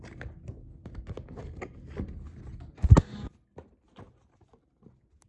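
Handling noise from a phone camera being held and adjusted: a run of small taps and rubs, then a loud rub-and-thump on the microphone just past two and a half seconds in as the hand covers the phone, followed by a few faint clicks.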